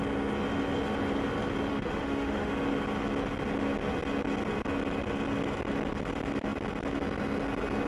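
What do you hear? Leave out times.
Inside the cabin of an Airbus A319 rolling on the ground: a steady jet engine drone with several held tones, unchanging in pitch and loudness.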